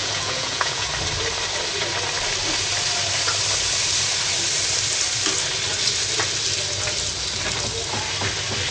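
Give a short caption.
Puris deep-frying in hot oil in a pan: a steady sizzle, with a few sharp metal clicks as a wire spider strainer knocks against the pan.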